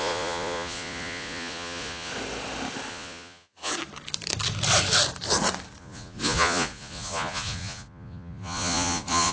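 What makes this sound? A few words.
power tools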